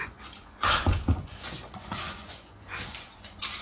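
A cleaver chopping hard grilled dried fish on a wooden cutting board: one sharp chop about a second in, then a couple of lighter knocks, and faint crackling near the end.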